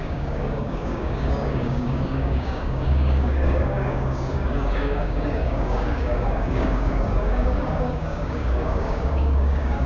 Sushi Tai Japanese restaurant.
I made this recording on april 24th, 2022, at 3:51 p.m.
I used a Tascam DR-05X with its built-in microphones and a Tascam WS-11 windshield.
Original Recording:
Type: Stereo
Esta grabación la hice el 24 de abril de 2022 a las 15:51 horas.
Guanajuato, México, 24 April 2022